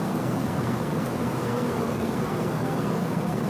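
Honeybee swarm buzzing, a faint steady hum.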